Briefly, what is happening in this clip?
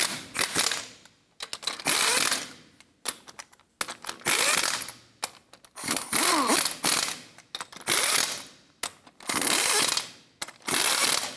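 An impact wrench runs the lug nuts down in about a dozen short bursts.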